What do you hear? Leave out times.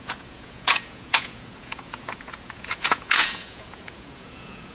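Sharp metallic clicks and clacks from a 9mm AR-15 carbine's action and magazine being worked by hand to clear a failure to feed.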